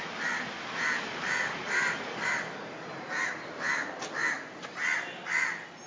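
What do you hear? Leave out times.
Crows cawing in the palm trees.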